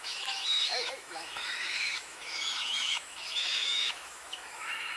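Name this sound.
bird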